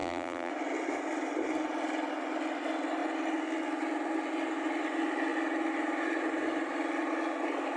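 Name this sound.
combine harvester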